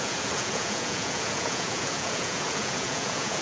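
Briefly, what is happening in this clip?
Shallow rocky stream rushing over stones, a steady even hiss of running water, with a few faint clicks.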